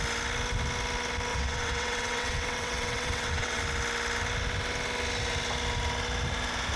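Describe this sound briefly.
Compact tractor engine running steadily while its backhoe digs out a tree stump.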